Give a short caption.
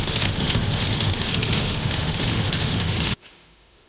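Heavy rain pattering on a car's roof and windshield while driving, with a steady low road and tyre rumble underneath.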